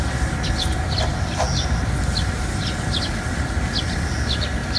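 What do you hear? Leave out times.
Birds chirping, many short high calls, over a steady low rumble.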